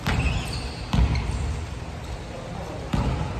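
Three dull thuds of a volleyball, about a second or two apart, each ringing briefly in the large gym hall.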